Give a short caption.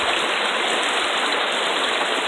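Shallow, rocky river rushing over stones and riffles: a steady, even rush of water.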